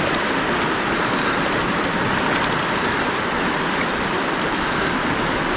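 Steady rush of shallow river water flowing over its bed, with a few faint ticks.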